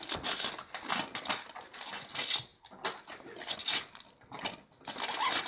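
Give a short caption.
Wrapping paper being torn off a present and crumpled by hand: irregular bursts of ripping and crinkling paper, with short pauses between them.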